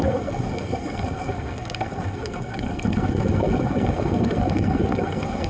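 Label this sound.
scuba bubbles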